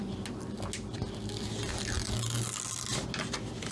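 Diamond painting canvas and its glossy cover and release-paper sheets being handled: rustling and crinkling, loudest about two and a half seconds in, with a few light ticks and taps.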